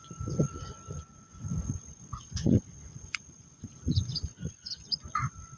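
A freshly caught fish being handled on grassy ground: irregular soft thumps and rustling, one stronger thump about two and a half seconds in.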